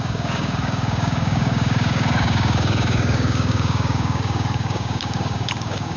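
A motorcycle passing on the road, its engine drone growing louder to a peak about halfway through and then fading away. A few sharp clicks near the end.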